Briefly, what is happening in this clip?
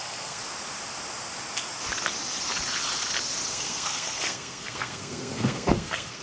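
Summer evening outdoor ambience: a steady chorus of insects with a background noise haze.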